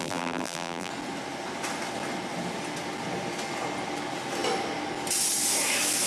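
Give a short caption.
LK die-casting machine casting zinc alloy parts in a repeating cycle: a steady machine hum with short clanks between shots.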